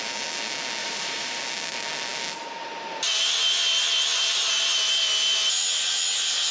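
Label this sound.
welder and grinder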